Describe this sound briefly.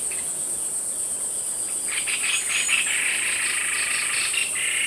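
White-bibbed babbler calling.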